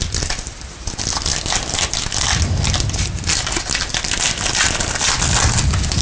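A foil trading card pack of 2018 Chronicles Baseball torn open by hand: the wrapper crinkles and tears in a run of sharp crackles that grow louder toward the end.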